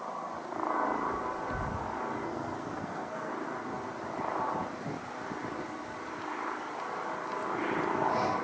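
Twin-turbine Eurocopter EC135 helicopter flying overhead: a steady whine and rotor drone that swells and fades a few times, loudest near the end.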